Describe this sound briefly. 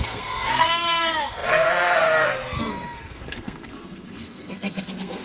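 A flock of sheep and goats bleating in a pen.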